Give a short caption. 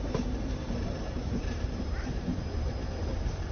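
Passenger train running along the track, heard on board: a steady low rumble of the wheels and carriage, with a few sharp clicks.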